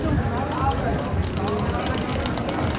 Amsterdam, Nederlands - Asian people talking
Asian people talking loudly into the street and quiet street ambiance on a sunny afternoon.
Amsterdam, Netherlands, 28 March 2019, 15:30